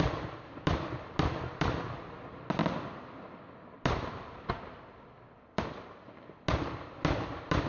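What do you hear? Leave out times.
Aerial fireworks shells bursting in rapid succession.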